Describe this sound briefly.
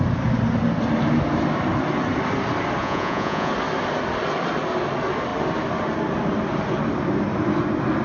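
A pack of late model stock cars racing at speed, their V8 engines running together in a loud, steady din. The pitch sweeps up and down over and over as the cars pass.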